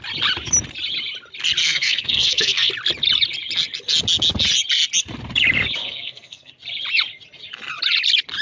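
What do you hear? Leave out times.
A flock of budgerigars chattering and warbling: dense, continuous chirps and squawks.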